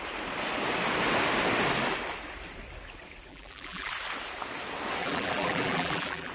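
Ocean surf washing onto a shore: two waves that each swell up and die away over a few seconds, fading out near the end.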